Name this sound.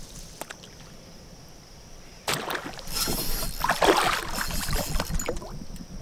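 fish splashing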